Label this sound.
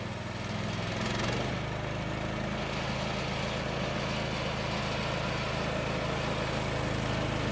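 sawmill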